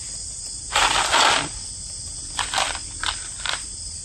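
Steady high-pitched insect chorus, with a short rustle about a second in and a few faint clicks and rustles later, from handling at the rifle.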